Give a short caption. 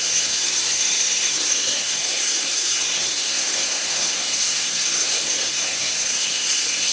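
Steady whir of a laser cutting machine and its fans running, with a thin high whine that slowly sinks a little in pitch.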